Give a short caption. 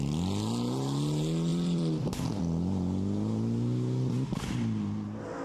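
Several rally cars, one after another, accelerating hard on a stage and passing close by. Each engine note climbs, drops at every gear change and falls away as the car goes past.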